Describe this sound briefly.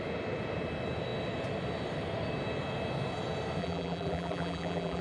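Airbus A320-232's IAE V2500 turbofan engines at takeoff thrust during the takeoff roll.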